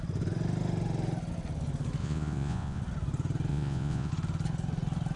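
Motorcycle engine running loud and close, heard from on the bike as it rides a rough dirt track, its revs rising and falling several times.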